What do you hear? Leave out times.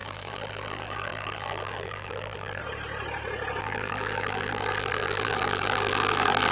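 Tractor diesel engines working in the field, faint and steady.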